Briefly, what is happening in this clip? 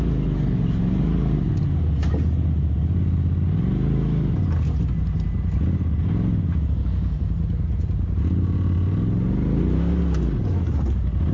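Polaris RZR side-by-side engine running, heard from the cab, its revs rising and falling again and again as it crawls a rocky trail, with a few knocks from the chassis.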